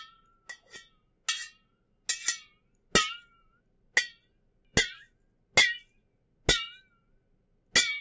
me hitting a metal compressed air can. it makes some nice pitch shifting reverberations when tapped. this was recorded at my desk
compressed, spray, warping, hit, impact, metallic, can, foley, metal